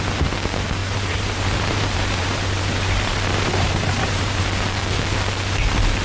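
Steady hiss and low hum of an old optical film soundtrack, with a few faint clicks scattered through it.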